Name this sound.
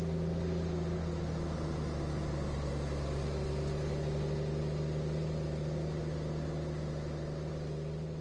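tractor engine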